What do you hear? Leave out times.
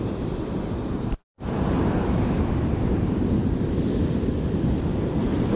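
Surf breaking and washing over shoreline rocks, a steady rush of water with wind buffeting the microphone.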